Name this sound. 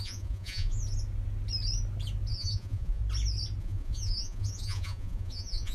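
parrot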